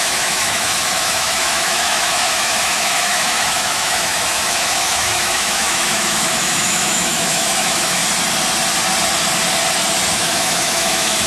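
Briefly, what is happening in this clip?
Steam hissing steadily from the BR Standard Class 7 locomotive 70000 Britannia as it stands at the platform, escaping around its cylinders, wheels and front buffer beam.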